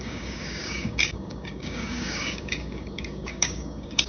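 Y-shaped vegetable peeler drawn down a zucchini, shaving off thin ribbons: faint, repeated slicing strokes, with sharp ticks about a second in and near the end.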